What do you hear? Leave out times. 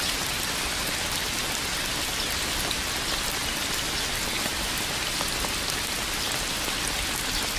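Steady rain falling on leaves and a wet path.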